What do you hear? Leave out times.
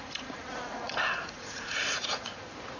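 Wet clicks and smacks of a mouth biting into and eating a sticky grilled chicken wing, about half a dozen sharp clicks. An insect buzzes faintly at times.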